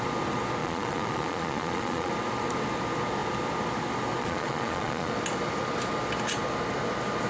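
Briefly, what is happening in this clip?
Steady whirr of a small fan on a soldering bench, a constant hiss with a steady hum tone.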